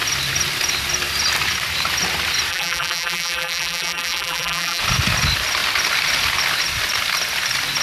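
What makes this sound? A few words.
rain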